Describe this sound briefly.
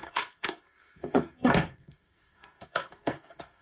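Clear acrylic stamp block and plastic ink pad case being handled on a wooden craft table.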